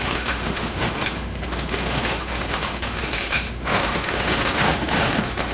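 Doritos tortilla chips poured out of their snack bag onto a plate, a dense run of light clicks and clatter as the chips land, with the bag rustling and crinkling as it is shaken.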